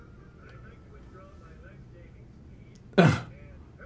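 A person clears their throat once, sharply and briefly, about three seconds in, over faint background sound.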